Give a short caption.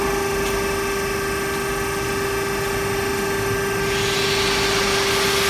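Hydraulic lift of a GFJ-90KW high-speed disperser raising the mixing head.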